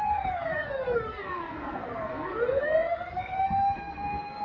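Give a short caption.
Vehicle siren wailing in long, slow cycles.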